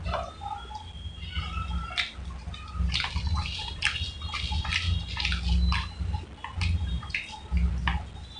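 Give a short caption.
Close-up wet eating sounds: chewing and lip smacking on soft medu vada, with fingers squishing and tearing the vada on the plate. Irregular sharp clicks and smacks run throughout.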